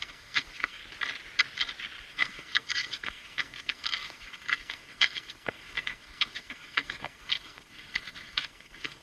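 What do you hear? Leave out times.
Cross-country skis and poles on snow.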